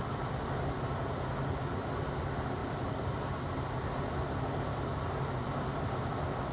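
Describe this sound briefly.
Steady road and engine noise inside a moving vehicle's cab: a constant low drone with an even hiss above it.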